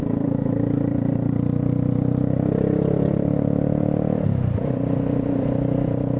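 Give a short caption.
Yamaha motorcycle engine running at low revs while the bike filters slowly through traffic. The note rises and falls with the throttle and drops away briefly a few times.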